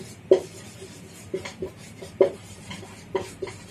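Marker pen writing on a whiteboard: a string of short squeaks and scrapes from the felt tip as letters are drawn, the sharpest about half a second and two and a half seconds in.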